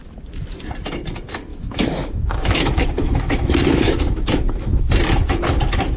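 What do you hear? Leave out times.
Rajdoot 175 two-stroke single-cylinder motorcycle being kick-started.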